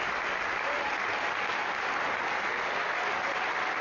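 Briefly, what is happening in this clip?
Concert-hall audience applauding steadily after a performance.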